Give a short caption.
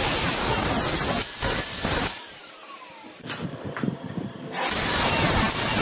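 Angle grinder grinding a flat steel strap: a steady, loud hiss of the disc on metal with brief dips.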